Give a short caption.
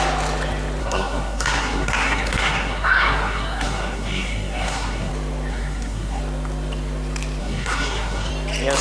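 Sports-hall ambience between games: a steady low electrical hum with distant voices and a few scattered short knocks and squeaks.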